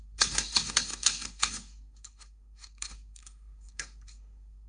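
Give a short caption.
Typewriter being typed on, its typebars striking the paper in quick runs of keystrokes separated by short pauses.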